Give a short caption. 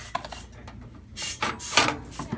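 Hard drives being worked out of a desktop computer's steel case: a string of sharp clicks and knocks with short scrapes of metal and plastic parts, irregular and without any steady hum.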